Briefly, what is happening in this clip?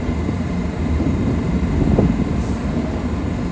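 London Underground S8 stock train running on into the tunnel: a steady low rumble of wheels on rail that slowly fades.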